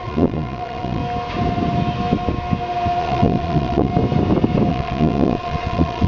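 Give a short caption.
Self-propelled transport trailer running as it drives.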